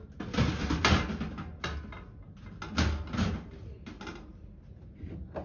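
Front cover of a three-phase distribution board being fitted back on by hand: two bouts of clattering knocks, about one second and three seconds in, then a couple of lighter clicks.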